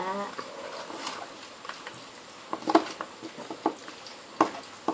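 Scattered small clicks and taps of a precision screwdriver and phone parts being handled on a wooden work table, irregular and a second or so apart, during a smartphone teardown.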